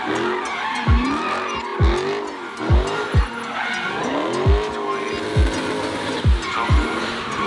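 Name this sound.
music and cars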